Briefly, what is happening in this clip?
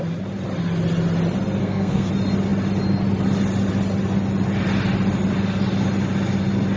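Giken Silent Piler SA100 hydraulic sheet-pile press running: a steady mechanical hum from its hydraulic drive, sinking slightly in pitch now and then as the load changes.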